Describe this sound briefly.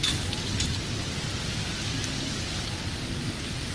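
Heavy rain pouring down steadily onto pavement and outdoor furniture.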